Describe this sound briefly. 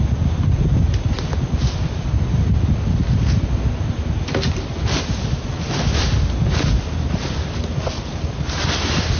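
Boots scraping and kicking dry leaf litter across the forest floor in irregular swishes, with shuffling footsteps, as the ground is cleared for a shelter spot.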